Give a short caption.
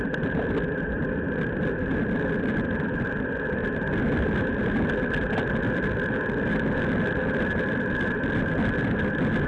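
Wind buffeting the microphone and tyre-on-asphalt rumble from a camera mounted on a racing bicycle at speed.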